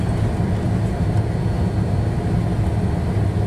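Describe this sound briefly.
Steady cabin noise of an Airbus A330 taxiing on the ground: a low rumble of engines and airframe, with a faint steady high tone above it.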